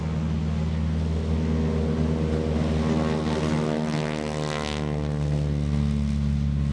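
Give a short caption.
North American T-6 Texans' radial engines at full takeoff power, one plane after another lifting off.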